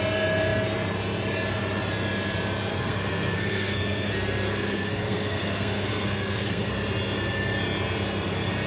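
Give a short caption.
Bosch Maxx 4 WFC 1200 front-loading washing machine on its first spin: the drum motor runs steadily with a hum and a whine.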